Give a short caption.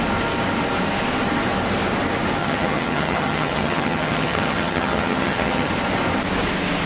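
Steady mechanical noise of factory machinery and fans running, an even rushing hum with a few faint steady tones.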